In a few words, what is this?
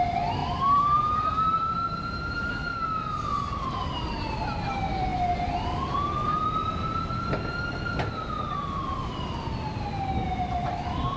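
siren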